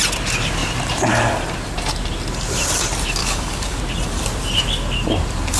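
A short high chirp that sweeps up and down just after the start, then a few fainter scattered chirps over a low steady background: small birds calling.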